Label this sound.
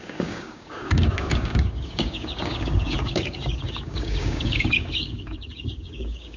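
chick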